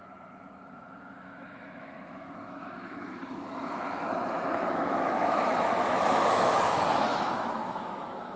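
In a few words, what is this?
vehicle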